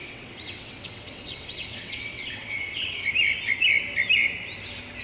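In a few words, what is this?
bird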